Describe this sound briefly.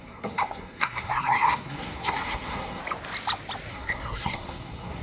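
Pet otters calling.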